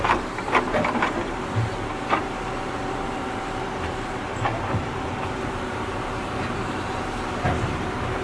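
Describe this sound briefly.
Crawler excavator's diesel engine running steadily with a steady hum and whine, while the bucket works through brick and concrete rubble.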